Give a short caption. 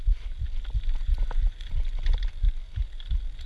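Mountain bike riding fast down a rough, stony dirt track, heard from a rider-mounted camera: rapid, irregular low thumps and knocks as the bike and camera jolt over rocks, with rattling clicks and a steady high hiss.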